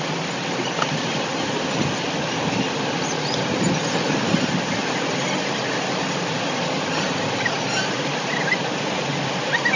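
Steady rushing of river water, with a few faint high chirps above it.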